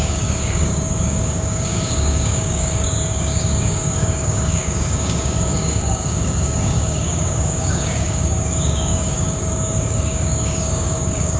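Outdoor ambience: insects trilling steadily at a high pitch over a low steady rumble, with a steady mid-pitched hum and scattered short bird chirps.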